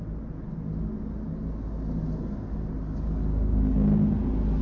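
Antonov An-22 turboprop airliner flying overhead: a low droning rumble from its four NK-12 engines and contra-rotating propellers, with steady propeller tones, swelling louder about four seconds in.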